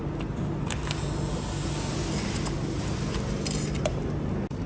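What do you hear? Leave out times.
Coins clinking and clicking as they are handled and fed into a coin-operated washing machine's slot.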